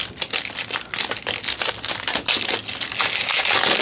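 Foil wrapper of a Bowman Chrome University trading-card pack crinkling as it is handled and worked open by hand, with a sharper crackle about two and a half seconds in.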